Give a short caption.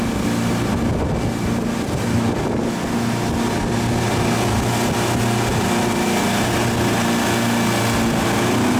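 Yamaha outboard motor running steadily at speed, a constant drone, with wind buffeting the microphone and rushing spray and water noise over it.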